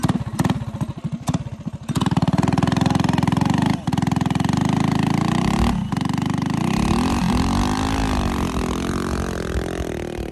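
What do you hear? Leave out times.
Minibike engine revved hard through a burnout, its pitch swinging up and down as the rear tyre spins.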